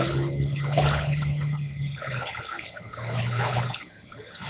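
Legs wading through shallow, muddy water: faint, soft sloshing and small splashes.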